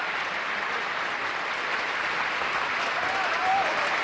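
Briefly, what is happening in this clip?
Large theatre audience applauding, a dense steady clapping that holds throughout.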